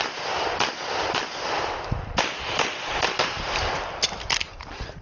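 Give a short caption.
Rapid fire from a 9mm Canik METE SFT Pro pistol during a timed competition stage. The shots come in quick pairs and short strings, broken by brief pauses.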